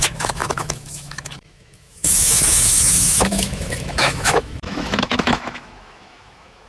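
Car tyre rolling over and crushing packaged items, with low engine hum: sharp plastic cracks, then a loud hissing spray for about a second as a plastic soda bottle bursts about two seconds in, followed by a run of cracks and crunches as drink cans are flattened.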